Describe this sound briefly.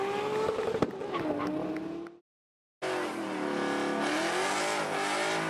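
Car engine revving hard with the rear tyres spinning in a burnout, the engine pitch climbing and dipping over a hiss of tyre noise. It is a Ford Mustang.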